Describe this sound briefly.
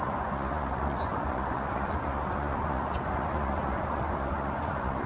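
Common kingfisher calling.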